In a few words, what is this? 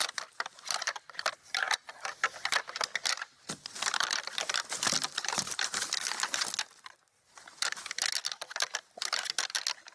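rattling antlers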